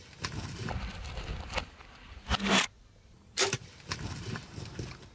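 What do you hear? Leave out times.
Wild turkey gobblers flogging a jake decoy.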